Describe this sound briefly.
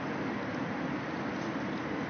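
Steady rushing and trickling of flowing liquid with a low machine hum, from a car-body dip-treatment tank in an automated paint shop.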